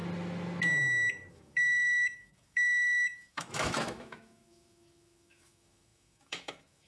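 Microwave oven running with a steady hum that winds down in pitch as it stops, then three high beeps about a second apart signalling the end of the cooking time. These are followed by a loud clunk and, a few seconds later, two fainter clicks.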